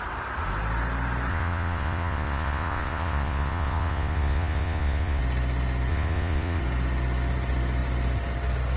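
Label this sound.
car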